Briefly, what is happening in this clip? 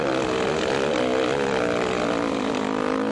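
Dirt bike engine under load on a climb, its pitch rising and falling again and again with the throttle.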